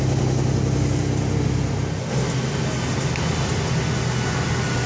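Loud Cummins diesel engine of a VMZ-4252 city bus, heard from inside the passenger cabin, running steadily. About two seconds in, its note drops back a little and then carries on.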